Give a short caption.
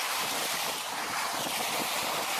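Sea waves washing and splashing against the rocks.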